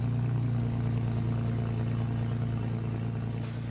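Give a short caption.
Toyota Tacoma's Carven cat-back exhaust at the tailpipe: the engine comes in suddenly with a brief rough flare.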